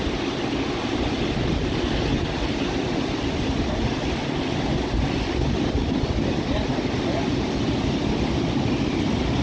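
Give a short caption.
Steady rush of river water pouring through and below the dam's spillway gates, with wind buffeting the microphone in a low, fluttering rumble.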